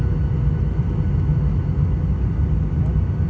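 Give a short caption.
Jet airliner cabin noise heard from a window seat beside the turbofan engine on approach to landing: a steady low rumble of engine and airflow with a few faint steady tones from the engine above it.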